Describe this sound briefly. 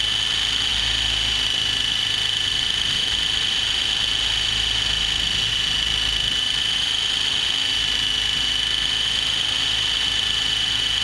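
Align T-Rex 700E electric RC helicopter heard from its own onboard camera: a steady high-pitched whine from the motor and drivetrain over the rush of the rotor blades. The whine's pitch wavers slightly as it flies low over the ground.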